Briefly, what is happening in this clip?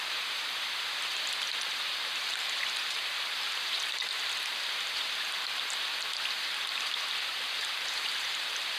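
Western screech owl bathing in a bird bath, with scattered small splashes and drip-like ticks as it dips and shakes its wings in the water, over a steady faint hiss.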